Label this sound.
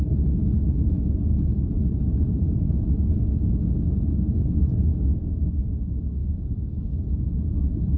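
airliner cabin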